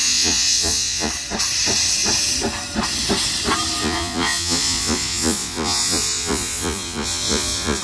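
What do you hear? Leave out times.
AC16-class steam locomotive moving slowly past, hissing steam, with a quick regular beat of exhaust and wheels under the hiss.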